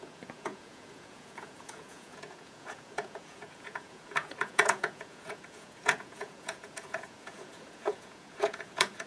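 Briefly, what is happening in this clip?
A screwdriver turning screws into the bottom cover of a Janome MYExcel 18W sewing machine: sparse, irregular clicks and ticks of the blade in the screw heads, bunching into quicker runs a few times.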